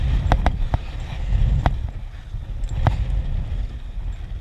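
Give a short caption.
A crab-pot rope being hauled hand over hand into an aluminium dinghy and dropping in coils on the deck. It comes with scattered knocks and clunks against the hull.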